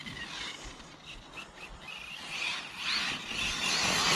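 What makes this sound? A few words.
RC truck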